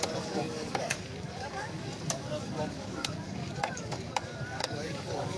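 Machete chopping fish on a wooden chopping block: a series of sharp knocks at irregular intervals as the blade cuts through flesh and bone.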